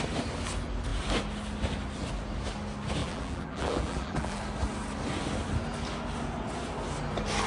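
Soft rustling and brushing of padded fabric as hands smooth and tuck a quilted mattress liner into a Cybex Priam pram carrycot, in a few brief strokes.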